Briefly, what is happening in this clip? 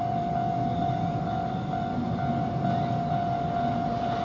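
Kintetsu 80000 series "Hinotori" limited express approaching on the track, a steady distant rumble that grows.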